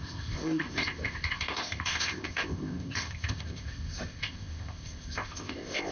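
Scattered light clicks and taps of rulers and pencils on plastic-topped school desks, over a steady low hum and faint, broken classroom voices.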